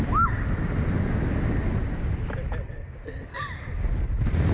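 Wind rushing over the microphone as the Sling Shot ride's capsule swings through the air, easing briefly a little past the middle. Two short high squeals from the riders, one near the start and one about three and a half seconds in.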